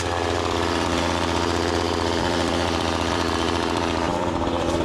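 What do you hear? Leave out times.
Bilt Hard TNA-0006 58cc two-stroke chainsaw at full throttle cutting into a dead tree's trunk.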